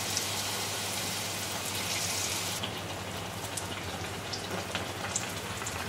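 A pancake of mango-and-jaggery batter deep-frying in hot oil in a wok: a steady sizzle. The sizzle thins out about two and a half seconds in, leaving small scattered pops and spits.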